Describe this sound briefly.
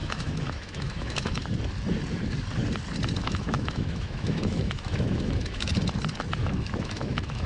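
Mountain bike rolling downhill on a dirt trail strewn with dry leaves: a constant low rumble of tyres over the ground, with frequent sharp clicks and rattles from the bike over bumps.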